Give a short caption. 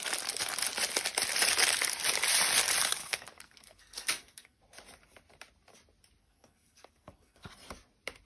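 Black plastic mailer bag being crinkled and torn open by hand.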